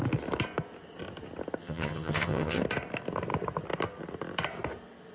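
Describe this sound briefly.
Handling noise from a hand working the recording device up close.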